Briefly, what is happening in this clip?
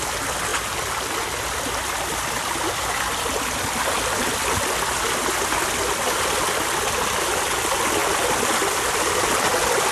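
Water from a stone bowl fountain spilling over its rim and splashing into the pool below: a steady rushing splash that grows gradually louder.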